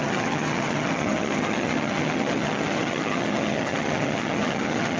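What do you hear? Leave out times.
Steam boiler blowdown: steam and boiling water rushing out of the blowdown pipe in a loud, steady hiss.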